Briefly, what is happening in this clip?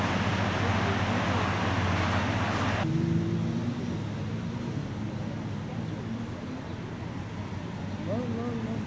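Steady city road traffic, a continuous rumble and hiss of passing vehicles.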